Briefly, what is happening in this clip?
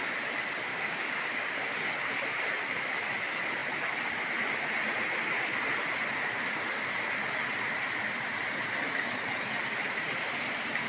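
Shallow waterfall water cascading down over boulders and rock slabs: a steady, even rush of water.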